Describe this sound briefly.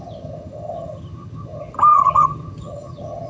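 Local zebra dove (perkutut lokal) singing steadily.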